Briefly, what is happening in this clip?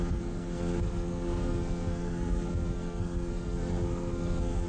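Outboard motor of a small boat running steadily at cruising speed, a constant engine drone with the rush of water and wind around the hull.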